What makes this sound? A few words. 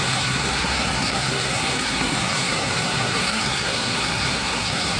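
power tool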